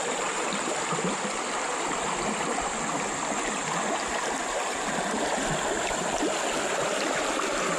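Fast, muddy river water rushing and gurgling past fallen logs and snags: a steady wash of water noise with small scattered splashes and a thin steady high tone underneath. It cuts off abruptly near the end.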